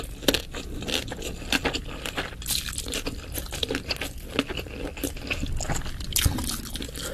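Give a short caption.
Close-miked eating sounds: chewing and crunching mouthfuls, with scraping of food on a plate, making a constant run of small wet clicks and smacks.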